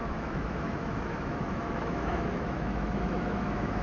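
Steady street traffic noise as cars and a van pass on the road below.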